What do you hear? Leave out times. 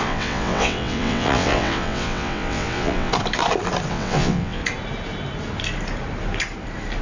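Close-miked eating and handling sounds: many small crisp crackles and light knocks as crunchy fried chicken is chewed and cardboard food boxes are moved about on a glass table.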